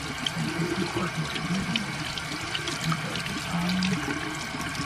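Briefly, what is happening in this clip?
Sink faucet running steadily into a white basin, the stream splashing over small hands as they are rinsed under it.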